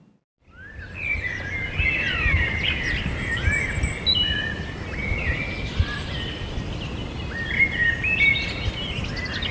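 Birds chirping and singing: a busy chorus of quick high chirps and short gliding notes over a faint outdoor hiss, starting about half a second in after a moment of silence.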